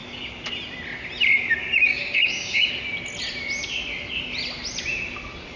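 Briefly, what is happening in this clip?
Small birds chirping in quick runs of high, up-and-down notes, coming in several clusters over a faint steady hum.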